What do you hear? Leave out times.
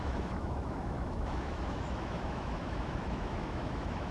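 Heavy rain falling steadily: an even, constant hiss with a low rumble underneath.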